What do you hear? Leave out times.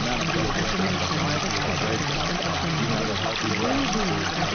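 Steady running water, a stream trickling and gurgling without pause, over a faint steady low drone.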